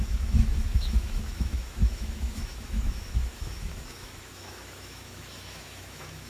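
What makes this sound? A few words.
microphone handling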